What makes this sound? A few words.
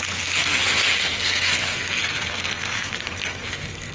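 plastic bag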